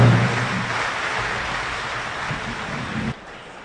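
An opera orchestra's closing chord breaks off and dies away into a fading, noisy hall sound, which drops away abruptly about three seconds in.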